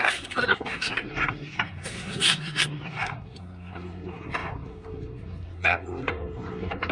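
Irregular scrapes and small clicks as caked oil sludge and metal chips are scraped out of a Bridgeport milling machine's knee by hand, over a faint steady low hum.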